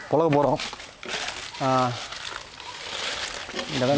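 Two brief bursts of a man's speech, with a crinkly rustling in between and after them.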